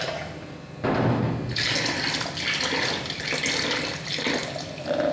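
Hot water poured from a plastic pitcher into a plastic cooler bucket around yogurt jars, a steady splashing stream that runs for about three seconds and then stops. A low bump comes just before the pouring starts.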